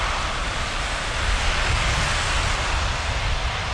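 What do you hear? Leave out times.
Boeing 737-300 jet landing: its CFM56-3 turbofan engines whine as it passes low overhead.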